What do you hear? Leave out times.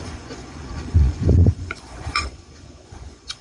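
Metal spoon clicking and scraping against a plate of food, with a few low thumps.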